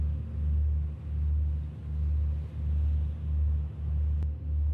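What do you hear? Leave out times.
A boat's engine, heard from on board, running with a steady low drone that throbs in an even beat.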